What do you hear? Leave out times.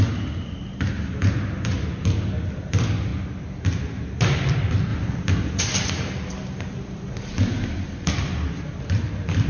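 Volleyballs being served and bouncing on a hardwood gym floor.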